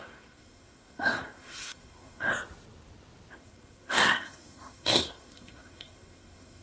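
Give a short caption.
About half a dozen short, sharp sneeze-like nasal bursts, irregularly spaced, with quiet between them.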